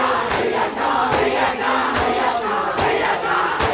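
Crowd of mourners doing matam, slapping their bare chests with their hands in unison: five sharp strikes, a little under a second apart, over the shouting and chanting voices of the crowd.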